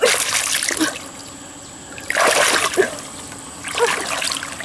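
Hands splashing and churning in shallow muddy water while groping for fish, in three bursts about a second long each, with quiet gaps between.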